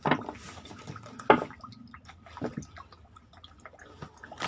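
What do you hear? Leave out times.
A deck of oracle cards being shuffled by hand: a series of short papery swishes.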